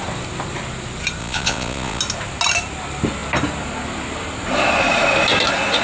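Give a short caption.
Metal spatula knocking and scraping in a steel wok.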